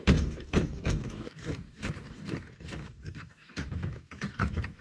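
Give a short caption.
Repeated clanks, thunks and scraping as a folding aluminum snowmobile ramp and a plastic sleigh are handled at the back of a pickup truck.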